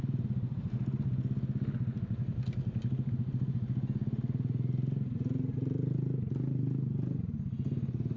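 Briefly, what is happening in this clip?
Small motorcycle's engine running as it rides.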